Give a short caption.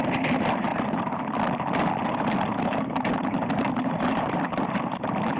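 Continuous loud rumble and rattle of riding down a rocky dirt trail, heard from a rider-mounted camera, with no let-up.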